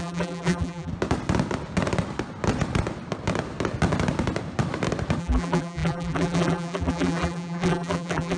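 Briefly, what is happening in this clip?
Fireworks display.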